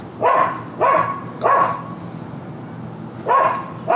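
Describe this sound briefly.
A dog barking repeatedly: a long run of short, sharp barks.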